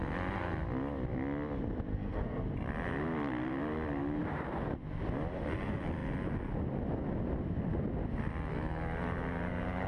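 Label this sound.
dirt bike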